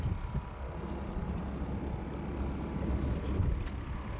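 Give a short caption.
Wind buffeting the microphone out on open water.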